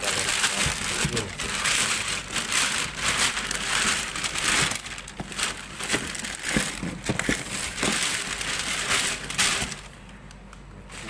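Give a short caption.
Black plastic bag crinkling and rustling in irregular bursts as it is handled and wrapped around a cardboard box.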